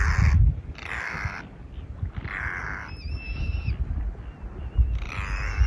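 Four harsh, raspy animal calls, each about half a second long, spaced irregularly over a low rumble.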